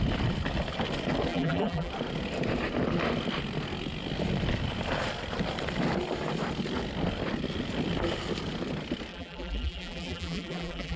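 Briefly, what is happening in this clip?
Mountain bike riding down a dirt forest trail: tyres rolling over dirt and roots with a steady rushing noise, broken by frequent knocks and rattles from the bike over the bumps.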